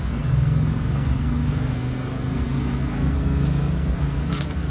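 Electric fan running with a steady low hum and rumble. A single short click near the end, from biting into a mango slice.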